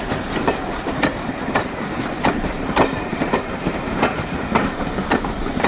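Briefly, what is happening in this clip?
Wheels of the train hauled by Flying Scotsman clicking over rail joints, sharp irregular clicks over a steady rumble that slowly fades.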